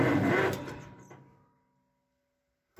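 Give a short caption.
A few light clicks.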